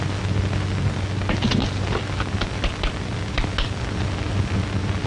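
Steady hiss and low hum of an old 1930s film soundtrack, with a scattering of sharp clicks between about one and a half and four seconds in.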